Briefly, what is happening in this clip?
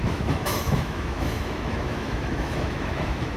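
Passenger train running on its rails, a steady rumble heard from the coach's open door.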